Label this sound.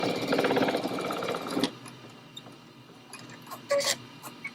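embroidery machine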